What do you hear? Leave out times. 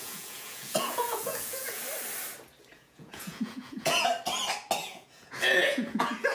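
A man coughing and gagging, close to retching.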